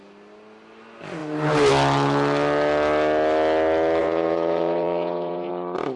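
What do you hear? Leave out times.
Volkswagen Golf GTI Mk7's turbocharged four-cylinder accelerating hard in a drive-by, heard through a catless downpipe and valved cat-back exhaust with the valves open.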